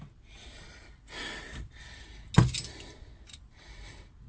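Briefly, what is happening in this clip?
HPA airsoft engine (a 3D-printed Fauxverine in a G36C) being dry-fired in semi-auto.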